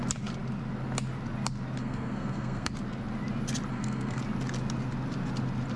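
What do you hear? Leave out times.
Steady low hum of a dairy cooler's refrigeration machinery.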